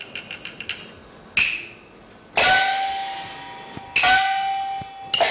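Chinese opera percussion ensemble playing. A fast run of light taps comes first, then four crashing strikes of cymbals and gong, each fading slowly, with the gong ringing on a steady tone after the louder strikes.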